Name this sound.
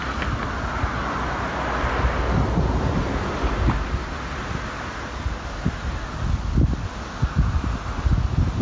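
wind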